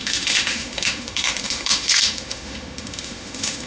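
Thin plastic wrapping crinkling and tearing as a small wrapped item is pulled open with the teeth and fingers: a run of sharp crackles, loudest about two seconds in, and a brief rustle near the end.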